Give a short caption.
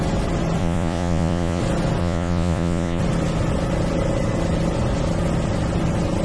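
Steady engine drone and rushing air heard from inside an aircraft cabin.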